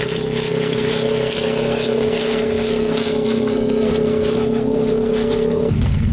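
A steady droning hum at a constant pitch. About five and a half seconds in, wind starts buffeting the microphone with a louder, rumbling gusty noise.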